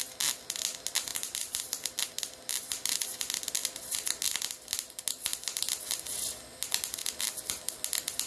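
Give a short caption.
Wire-feed welder arc-welding a steel exhaust hanger bracket.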